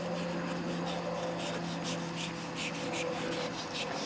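A small child's quick running footsteps brushing through lawn grass, about three or four a second and getting louder as he comes closer, over a faint steady hum.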